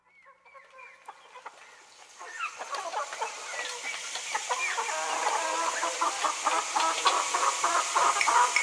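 A dense chorus of animal calls, many short chirping calls with scattered clicks, fading in from silence about half a second in and growing louder and busier.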